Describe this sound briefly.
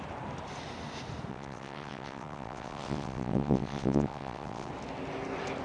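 Wind buffeting the microphone over a steady low engine hum.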